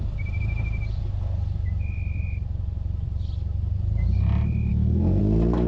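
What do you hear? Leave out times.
A 2009 Subaru Outback's boxer engine running through its damaged old cat-back exhaust, whose Y-pipe at the right muffler is mangled.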